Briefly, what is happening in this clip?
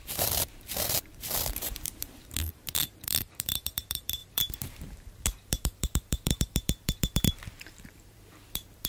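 A small comb with fine metal teeth scratched against a microphone grille and its teeth plucked with a fingernail, giving runs of sharp clicks with a faint metallic ring.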